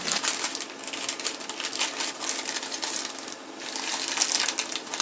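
Brown kraft paper wrapping crinkling and rustling as it is handled and pulled from around a potted plant. It is a dense run of small crackles, with a brief lull a little past the middle.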